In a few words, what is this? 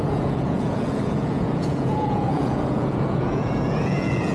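ambient noise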